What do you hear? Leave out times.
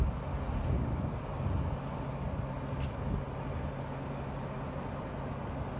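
Diesel-electric locomotive of CFR class 62 running under power as it pulls a passenger train out, a low rumble with a steady engine hum.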